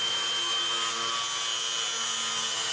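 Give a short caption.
Milwaukee cordless power tool running in bursts.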